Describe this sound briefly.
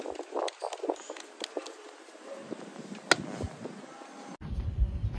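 Bati dough being shaped by hand.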